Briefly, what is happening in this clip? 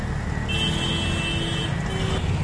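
Street traffic heard from a moving open vehicle.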